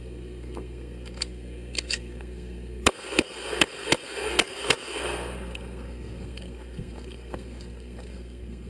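Shot timer's start beep, then about three seconds later six pistol shots in quick succession, a bit under half a second apart, each followed by a short echo.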